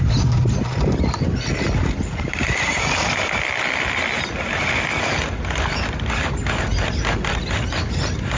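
Small-scale RC truck crawling over dirt and rocks: its electric motor and gearbox whine, and the wheels click and knock on stones. A steadier, higher whine comes in a couple of seconds in and lasts about two seconds, followed by a run of quick ticks.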